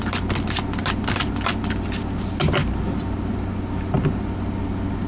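Tarot cards being shuffled and handled: a quick run of sharp card snaps for about two seconds, then a couple of louder snaps and a single one a little later, over a low steady hum.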